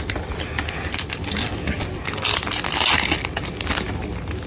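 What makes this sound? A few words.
foil wrapper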